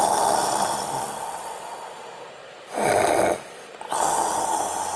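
A man snoring in his sleep: a long snore that fades away, a short snort about three seconds in, then another long, fading snore.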